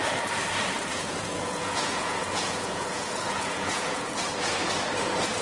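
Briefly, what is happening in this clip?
Automatic arc welder welding the seam of a steel LPG cylinder: a loud, dense crackle that runs throughout.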